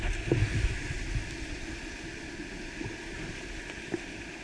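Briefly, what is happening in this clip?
Whitewater rapids rushing steadily.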